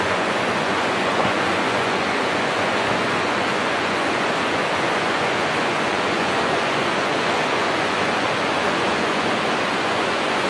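Steady rushing of running water, even and unbroken, with a momentary dropout just under half a second in.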